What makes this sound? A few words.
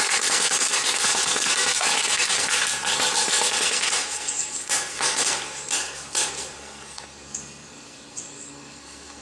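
paintball marker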